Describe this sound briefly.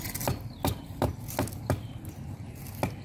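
Knife blade chopping into food held in the hand.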